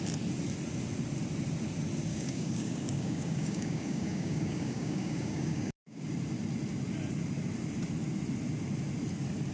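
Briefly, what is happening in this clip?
Steady low roar of airliner cabin noise in flight, with a few faint light clicks of handling at the tray table.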